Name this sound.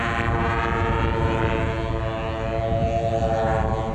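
model airplane engine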